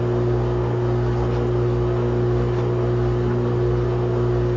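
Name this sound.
washing machine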